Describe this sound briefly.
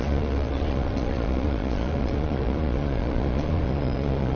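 Isuzu Citiport 18 articulated city bus, its diesel engine idling steadily at constant revs with a deep, even hum.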